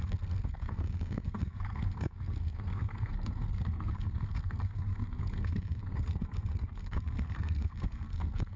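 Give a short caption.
Mountain bike rolling fast down a dirt flow track, heard through a bike-mounted action camera: loud, steady wind rumble on the microphone with constant rattling and knocks as the bike runs over the bumpy ground.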